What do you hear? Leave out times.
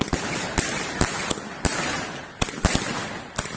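Fireworks cake firing a fast, continuous barrage.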